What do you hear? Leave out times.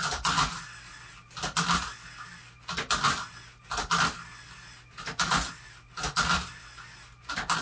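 LEGO MINDSTORMS Robot Inventor MindCuber-RI robot working a Rubik's Cube.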